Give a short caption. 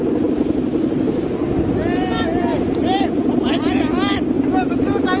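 Steady low drone of a Balinese kite's guwangan, the humming bow strung across its top, vibrating in strong wind.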